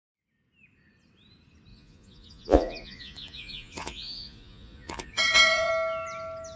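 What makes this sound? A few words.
bird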